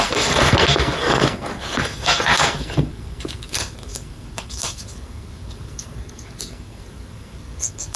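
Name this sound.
sticker label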